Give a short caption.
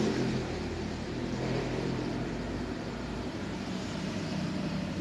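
A car engine running at idle, steady, with a few short revs or swells.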